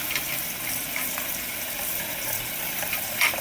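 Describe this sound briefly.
Kitchen tap running onto a wicker basket of purple dead nettle, the water coming on suddenly and splashing steadily through the leaves as a hand swishes them about. A few sharp clicks stand out over the running water.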